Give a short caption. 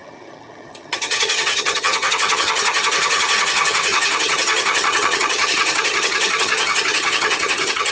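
A woodturning gouge taking an interrupted cut on a spinning square-winged blank of kiln-dried pine on a lathe.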